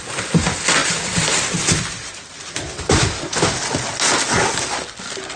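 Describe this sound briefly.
Rustling and crinkling of silver foil packing wrap being handled and lifted out of a cardboard box, with several sharp crackles and knocks against the cardboard.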